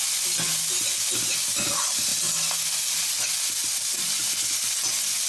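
Diced onion, carrot and green beans sizzling in hot oil in a steel kadai, with a slotted spatula stirring and scraping against the metal pan in repeated short strokes.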